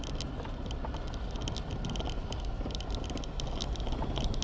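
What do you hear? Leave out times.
Off-road vehicle driving slowly on a gravel track, heard from inside the cabin: a steady low rumble with irregular clicking and rattling throughout.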